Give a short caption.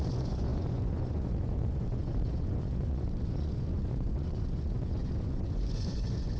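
Very loud, steady low rumble of a nuclear explosion, with a faint hiss above it.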